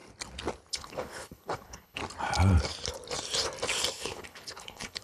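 Table sounds of a family meal: chopsticks and spoons clicking and scraping on bowls and dishes, with chewing and crunching of food, and a brief low murmur about two and a half seconds in.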